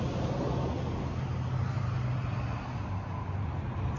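A vehicle engine idling steadily: a low, even hum.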